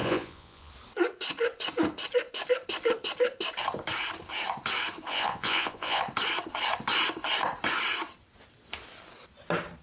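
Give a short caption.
Small metal hand plane shaving the dovetailed corner of a wooden box, stroke by stroke.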